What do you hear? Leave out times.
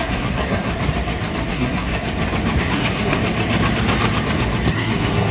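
Indian Railways ICF passenger coaches running at speed: a steady rumble of wheels on rail with clickety-clack over the joints.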